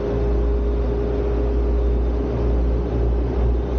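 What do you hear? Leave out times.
Hypac double-drum road roller's engine running.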